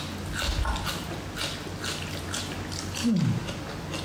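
Close-up eating sounds of noodles being slurped and chewed, with small clicks and crackles in the first couple of seconds and a short falling hum about three seconds in.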